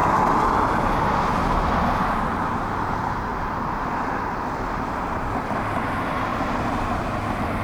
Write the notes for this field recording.
Vehículos pasando por el libramiento (Blvd José María Morelos). I made this recording on February 22, 2020, at 7:03 p.m. I used a Tascam DR-05X with its built-in microphones and a Tascam WS-11 windshield. Original Recording: Type: Stereo, Esta grabación la hice el 22 de febrero 2020 a las 19:03 horas.